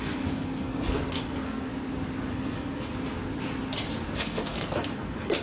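Aluminium foil crinkling and light clicks and taps as raw chicken thighs are pressed into a foil-lined air fryer basket, the sharper crackles coming in the second half. Under them is a low steady hum that stops about four seconds in.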